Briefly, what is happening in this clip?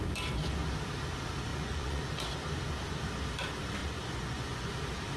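Metal spatula stirring thick sambal in a wok.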